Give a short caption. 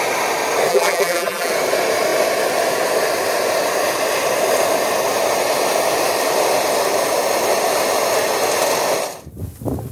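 Pressurised liquid-fuel camping stove burning at full flame under a kettle.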